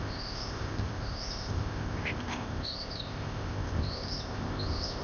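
Small bird chirping in the background, about six short high chirps spaced a second or so apart, over a steady low rumble.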